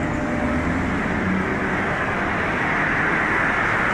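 Steady city street traffic noise, with a low rumble fading in the first second and a hiss swelling toward the end as a vehicle passes.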